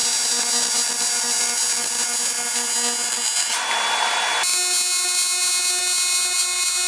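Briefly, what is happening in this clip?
AC TIG welding arc on aluminium, a steady electric buzz with a hiss of shielding gas.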